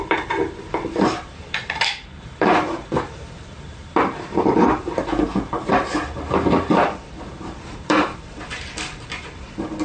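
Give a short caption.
Wooden parts and loose steel bolts, nuts and washers handled on a workbench.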